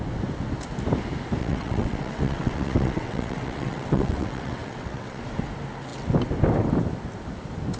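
Wind buffeting the microphone in uneven gusts: a low rumble that swells and fades, strongest about two and a half, three and a half and five and a half to six and a half seconds in.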